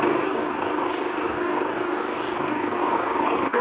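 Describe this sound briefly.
Industrial machinery running steadily in a metal foundry: a constant drone with a steady hum under it, swelling briefly a few times.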